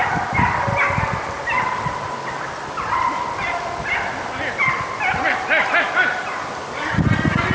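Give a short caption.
A pack of deer hounds baying and chopping on a deer's trail, many voices overlapping in quick, broken calls.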